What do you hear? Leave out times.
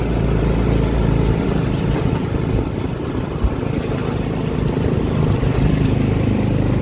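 Small motorbike engine running steadily as it travels along a dirt road.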